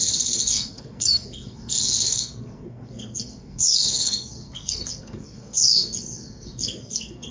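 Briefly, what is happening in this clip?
Female white-eye (pleci) calling.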